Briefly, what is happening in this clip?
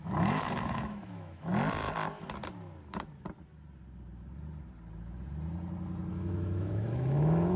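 Mercedes-AMG V8 engines in three short clips. A C63 coupe revs hard and repeatedly.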